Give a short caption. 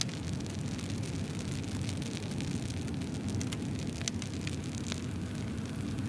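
A wood fire burning: a steady low rumble of flames with many scattered sharp crackles and pops.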